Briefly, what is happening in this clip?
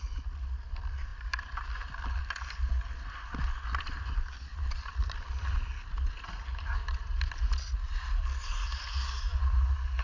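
Hockey skates carving and scraping on outdoor ice, over a low wind rumble on the microphone, with a few sharp taps of stick and puck.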